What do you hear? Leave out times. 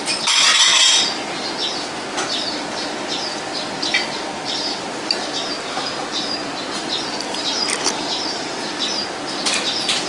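Cutlery clinking against bowls and plates during a meal, in scattered sharp clinks with a few louder clusters of several strikes, over steady background noise.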